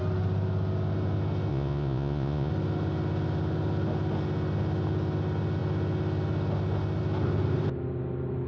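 Diesel engine of a KRD diesel railcar running steadily under load, heard inside the passenger car as an even hum. Near the end the hum changes abruptly to a slightly different steady pitch.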